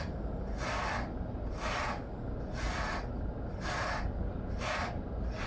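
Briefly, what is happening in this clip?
Pet grooming brush stroking through a Jindo-mix dog's belly fur.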